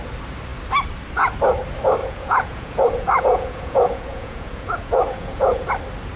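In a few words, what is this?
dog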